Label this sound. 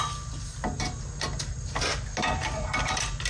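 screwdriver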